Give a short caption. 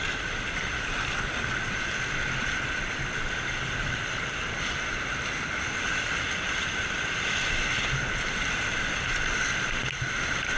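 Whitewater rapids rushing steadily around a kayak running down the river.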